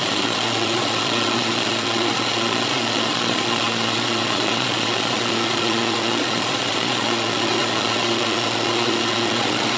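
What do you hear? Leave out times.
Electric kitchen mixer grinder with a steel jar running at full speed, grinding curry leaves.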